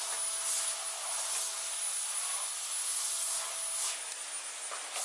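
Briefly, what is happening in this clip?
Steady electric motor noise with a faint high whine.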